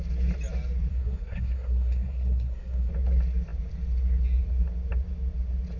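Sport-fishing boat's engine idling: a low steady rumble with a faint constant hum above it, and scattered small knocks and clicks.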